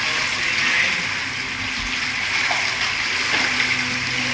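Pool water splashing and lapping steadily as adults wade and move babies through a small swimming pool.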